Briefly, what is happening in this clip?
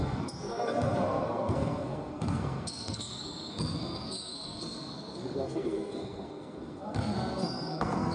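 Basketball dribbling on a hardwood gym floor, with running footsteps, short high sneaker squeaks and players' shouts, all echoing in a large hall.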